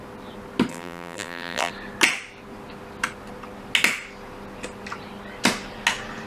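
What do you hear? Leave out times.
Thin metal pick prying at the metal shield on an iPad Air logic board: irregular sharp metallic clicks and ticks, about a dozen, as the tool catches and works the shield loose, over a faint steady hum.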